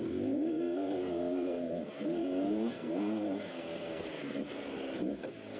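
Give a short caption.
Beta Xtrainer two-stroke dirt bike engine being ridden on rough trail, its pitch rising and falling constantly with the throttle. There are a few sharp knocks and some clatter.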